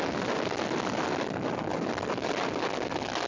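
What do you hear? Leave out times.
Loud wind buffeting the phone's microphone from a car moving at highway speed, a dense, rough rumble with no letup.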